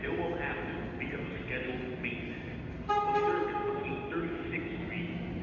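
A New York City subway train's horn gives one short toot about two and a half seconds in, over a background of voices.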